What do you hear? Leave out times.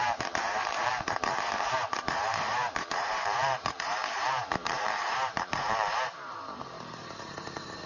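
Engine of a homemade motorised saw running hard while sawing ulin (Bornean ironwood), its pitch wavering under the load.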